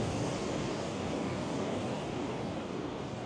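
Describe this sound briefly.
Surf on a sandy beach.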